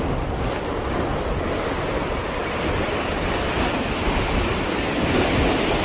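Sea surf washing against shoreline rocks, with wind buffeting the microphone; the wash builds slightly louder over the stretch.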